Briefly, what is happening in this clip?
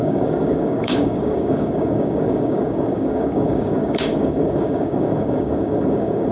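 Hammer tapping a steel punch into a wire fork on an anvil to punch decorative marks.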